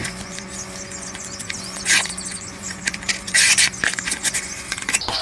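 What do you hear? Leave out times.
A metal putty knife scraping and tapping against a can of Bondo body filler and its lid, scooping filler out to mix on cardboard: short scrapes and a few sharp clicks. A low steady hum runs underneath.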